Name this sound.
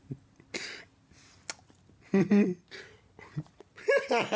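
laughter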